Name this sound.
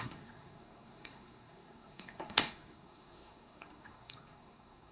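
plastic toy pieces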